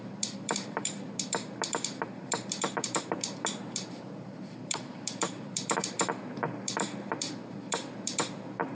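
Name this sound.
mouse clicks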